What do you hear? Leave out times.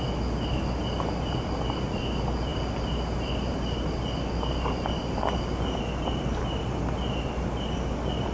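Night insects, crickets among them.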